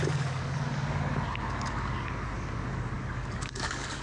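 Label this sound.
fish splashing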